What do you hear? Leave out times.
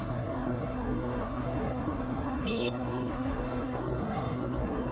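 An engine running steadily.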